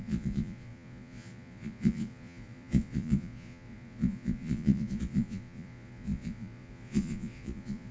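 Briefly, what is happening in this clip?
Typing on a computer keyboard: keystrokes come in quick runs of clicks with short pauses between them, over a low steady hum.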